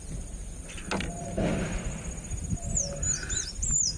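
A small bird chirping: a quick run of high, sliding notes begins about three seconds in. Under it is faint rustling of hands handling fishing line and a plastic bottle cap, with one small click about a second in.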